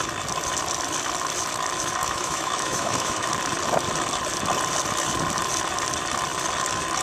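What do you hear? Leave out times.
Recumbent bicycle's chain and drivetrain whirring steadily as the bike rolls along pavement.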